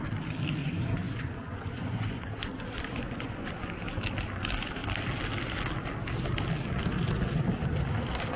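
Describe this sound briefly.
Märklin H0 model train running along the track.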